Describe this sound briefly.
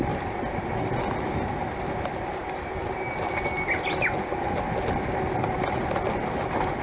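Yamaha PAS City-V electric-assist bicycle being ridden along a paved lane.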